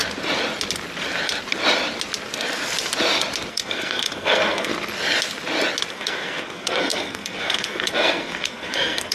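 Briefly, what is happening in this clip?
Mountain bike rolling along a dirt trail: a steady rush of tyre and ground noise with frequent sharp clicks and rattles as it goes over rough ground.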